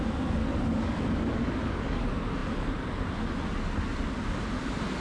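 Steady street noise from road traffic: a low, even rumble of cars on the road.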